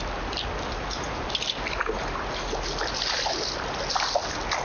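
Steady rush of a shallow, rocky trout stream, with small splashes from a hooked trout thrashing at the surface.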